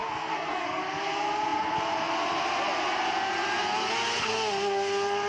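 Race car engine on a hillclimb run, revving hard through a bend: the pitch dips, then climbs steadily as it accelerates, then drops and holds near the end. The sound belongs to a small white single-seater buggy.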